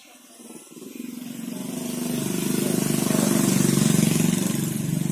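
A motor vehicle's engine passing: it grows louder from about half a second in, is loudest around three and a half seconds in, then slowly fades.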